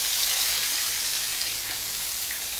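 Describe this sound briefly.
Flour-coated dory fish pieces shallow-frying in hot oil.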